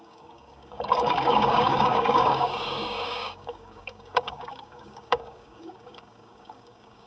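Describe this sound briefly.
A scuba diver's regulator exhalation.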